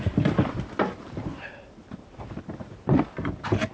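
Camping gear being handled and lifted out of a side-by-side UTV's cargo bed: several separate sharp knocks and clunks, with rustling between them.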